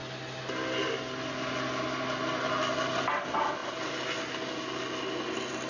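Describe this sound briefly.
Bandsaw running with a steady motor hum while its blade cuts a thick wooden board along a curve, a continuous hiss of the blade through the wood.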